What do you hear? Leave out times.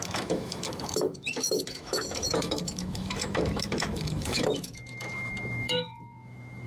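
Steel tie-down chain being pulled through a hook and handled on a trailer deck.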